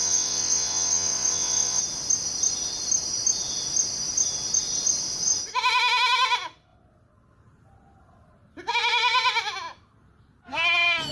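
A steady, high, pulsing insect trill for about six seconds. It stops abruptly, and two quavering goat bleats of about a second each follow, then a shorter call just before the end.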